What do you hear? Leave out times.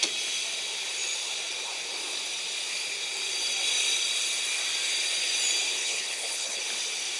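Steady high-pitched drone of forest insects, likely cicadas, made of several even shrill tones layered together.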